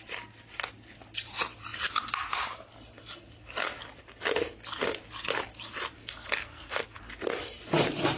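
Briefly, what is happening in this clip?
Hard, crunchy freezer frost being bitten and chewed close to the microphone.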